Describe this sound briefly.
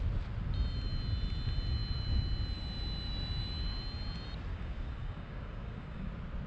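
Airflow rushing over the microphone of a paraglider in flight, a steady low rumble.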